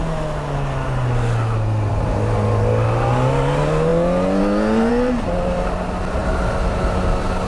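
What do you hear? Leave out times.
Yamaha XJ6's inline-four engine heard from the rider's seat over wind noise. The engine note sinks as the bike slows.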